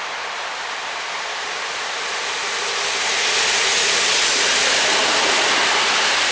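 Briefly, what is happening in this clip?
EP07 electric locomotive and its string of passenger coaches rolling past close by while braking into a station.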